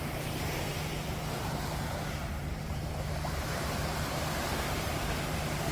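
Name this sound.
ocean waves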